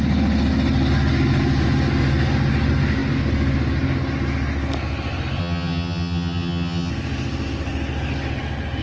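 Long Island Rail Road diesel train of bilevel coaches pulling away: a steady low engine drone that fades evenly as the train recedes.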